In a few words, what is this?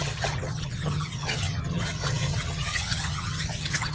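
wading water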